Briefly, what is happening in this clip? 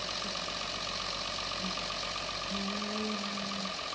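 Diesel engine of a Wirtgen W1000F cold milling machine running steadily, with a fast, even clatter.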